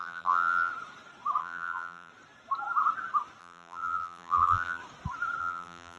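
Common loon calling: a series of short, quavering calls repeated about once a second.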